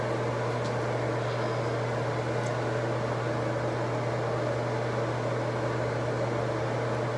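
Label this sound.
hum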